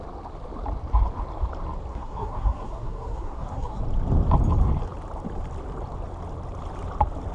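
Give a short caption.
Water swishing along the hull of a pedal-driven kayak under way, over a steady low rumble.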